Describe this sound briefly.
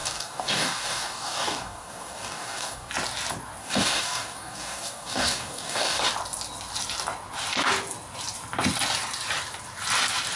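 Hands kneading and squeezing thick, wet gram-flour pakora batter with onion in a plastic tub, a run of soft irregular squishes and clicks.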